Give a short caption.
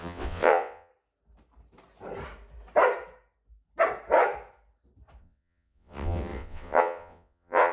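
Hungarian Vizsla barking repeatedly at a balloon in play: about twenty short barks at an uneven pace, many in quick pairs.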